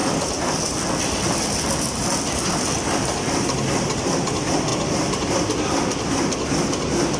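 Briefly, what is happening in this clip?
A roll-to-sheet paper cutting machine running, its cross-cutter knife clacking in a fast, even rhythm at about 140 cuts a minute over the steady running noise of the rollers and drive.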